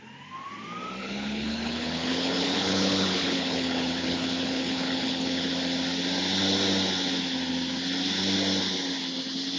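Husqvarna LE-322 battery-powered lawn mower's electric motor and blade spinning up from start, a rising whine over about two seconds, then running steadily with a hum and a rush of air from the deck. The pitch dips and recovers slightly a few times. It is running in the mode the owner guesses is eco mode.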